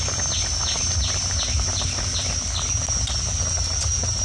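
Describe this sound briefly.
Forest ambience: a steady high-pitched insect drone.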